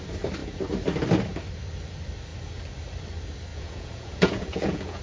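A few short knocks and clatters of things being handled, in three brief clusters: right at the start, a little before one and a half seconds in, and the sharpest about four and a half seconds in. A low steady hum runs underneath.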